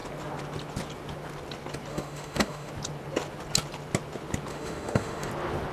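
Metal fork clinking and scraping against a stainless steel salad bowl: light, irregular clicks as salad is forked up.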